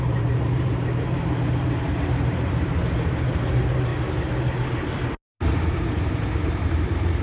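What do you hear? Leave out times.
Truck engines running, a steady low drone.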